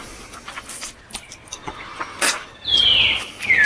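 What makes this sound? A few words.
monkey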